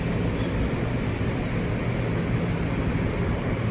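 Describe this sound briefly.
NJ Transit multilevel passenger coaches rolling past at close range as the train comes into the station, a steady low rumble of steel wheels on the rails with a faint hum.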